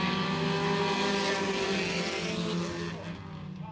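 A pack of pure stock race cars running together on a short oval track, several engines sounding at once and overlapping. The sound swells as the pack goes by and fades about three seconds in as the cars pull away.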